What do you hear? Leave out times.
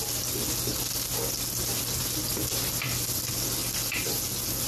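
Chopped garlic and sliced onion sautéing in oil in a nonstick pan: a steady sizzle while a wooden spatula stirs them, with a few light clicks of the spatula against the pan.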